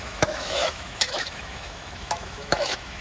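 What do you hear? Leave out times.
Metal spatula scraping and clinking against a steel wok, with many sharp strokes.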